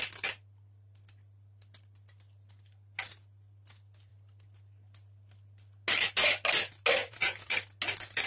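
Wire whisk scraping and knocking against the inside of a mixing bowl as a quiche filling is poured out: a few quick strokes at the start, scattered light taps, then a fast run of scraping strokes from about five and a half seconds in. A faint steady low hum runs underneath.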